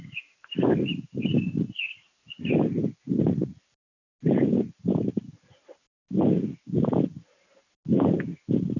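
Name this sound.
breathing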